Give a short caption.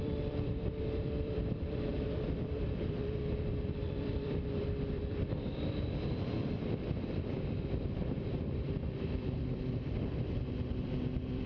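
A vehicle engine running steadily under way, its pitch drifting slowly up and down, over a loud continuous rumble of wind and road noise.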